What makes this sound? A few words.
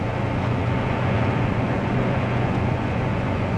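wind tunnel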